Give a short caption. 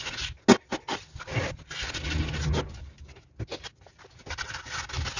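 Hands rubbing and scratching at masking tape on a tyre and alloy wheel rim, in short, irregular strokes with small clicks and crackles, pausing briefly a few times.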